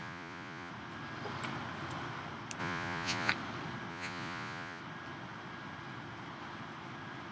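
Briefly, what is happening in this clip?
Steady room noise in a quiet lecture room.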